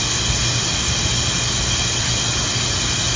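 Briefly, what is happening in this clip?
Misting nozzle spraying fine water mist into a bird cage: a steady, even hiss with a steady low hum underneath.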